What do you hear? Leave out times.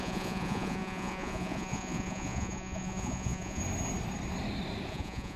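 Diesel tractor-trailer engines running amid passing street traffic, with low steady engine tones.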